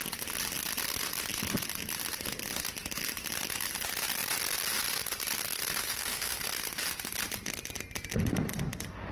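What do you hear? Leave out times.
Ground fountain firework spraying sparks.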